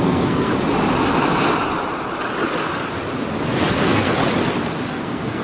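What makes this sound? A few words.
waves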